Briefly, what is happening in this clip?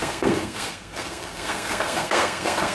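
Thin plastic shopping bags rustling and crinkling as groceries are pulled out by hand.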